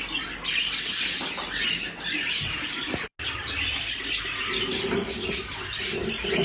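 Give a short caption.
Budgerigars chirping.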